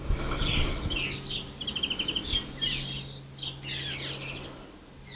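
Small birds chirping and twittering, with a quick run of repeated high notes about two seconds in, over a low steady hum.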